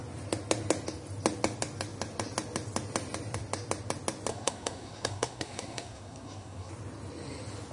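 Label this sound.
spice shaker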